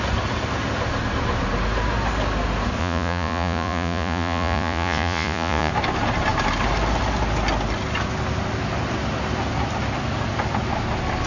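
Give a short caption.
Diesel engines of heavy earthmoving machinery running steadily, with a few faint wavering pitched tones over the engine noise.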